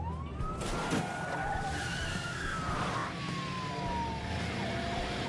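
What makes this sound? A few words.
police siren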